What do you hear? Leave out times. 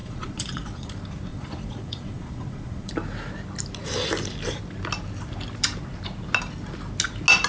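Metal fork and spoon clinking and scraping against a ceramic plate during a meal, with chewing in between.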